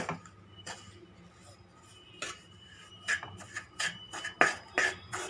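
Wooden spatula scraping and knocking against a kadai while stirring maida flour roasting in ghee: irregular short scrapes and taps with quieter gaps between.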